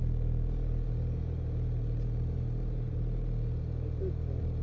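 Snowmobile engine running at steady, even low revs.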